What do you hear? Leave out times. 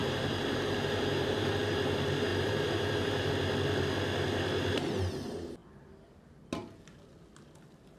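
Electric countertop blender running steadily while puréeing strawberries.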